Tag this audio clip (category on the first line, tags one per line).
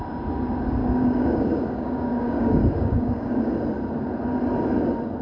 Sound effects > Vehicles
Tampere
embedded-track
passing-by
moderate-speed